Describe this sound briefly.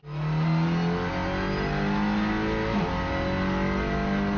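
CUPRA Leon Competición race car's turbocharged four-cylinder engine at full throttle on track, its pitch climbing through each gear and dropping at the shifts. The sound breaks off and restarts abruptly several times.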